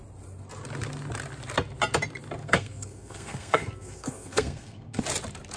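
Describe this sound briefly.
Glass and crystal dishes clinking against each other in a cardboard box as newspaper-wrapped pieces are lifted out, with newspaper rustling. A handful of sharp clinks and knocks, some ringing briefly. The glassware is packed with little padding between pieces.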